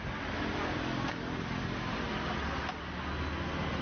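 Steady street traffic noise with a low engine hum that grows a little stronger past the middle, and a couple of faint sharp clicks.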